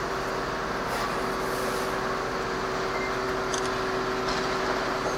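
Mobile crane's engine running steadily under load while lifting, a continuous drone with a steady whine held at one pitch.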